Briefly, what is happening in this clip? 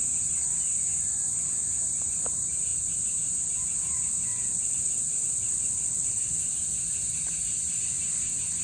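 A steady, high-pitched chorus of insects at dusk, continuous and unbroken, with faint scattered chirps and a low steady rumble underneath.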